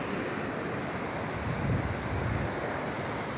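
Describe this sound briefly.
River rapids rushing over rock, a steady loud roar of white water.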